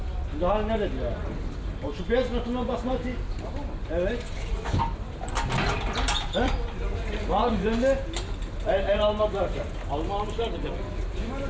maybachufer, wochenmarkt, fischstand - marktaufbau, fischstand
09.09.2008 8:45
marktaufbau, fischstand, rollwagen fährt vorbei, mann säubert kisten und fische.
before opening, fish stand, man cleans boxes and fishes.